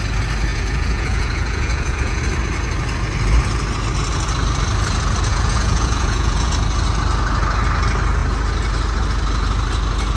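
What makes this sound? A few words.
vehicle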